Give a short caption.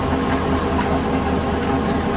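Garaetteok (Korean rice-cake) extruder machinery running with a steady hum.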